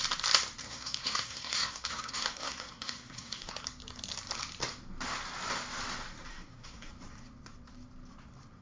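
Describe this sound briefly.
Upper Deck hockey card pack wrappers crinkling and tearing as they are opened by hand, in two spells, with small clicks from cards being handled.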